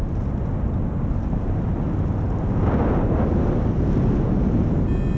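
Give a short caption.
Airflow rushing over the microphone of a paraglider in flight.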